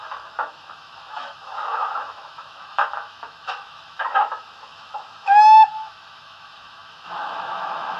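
LokSound 5 sound decoder in a Hornby GWR Castle class model steam locomotive, playing standing-engine steam sounds through a small speaker. A run of short hisses and clicks comes first, then one short whistle blast about five and a half seconds in, the loudest sound. A steady hiss of steam starts about a second and a half later.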